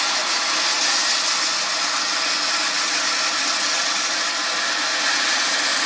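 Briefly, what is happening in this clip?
Eurocopter EC135 rescue helicopter running on the ground, its twin turbine engines and turning rotors giving a loud steady rush.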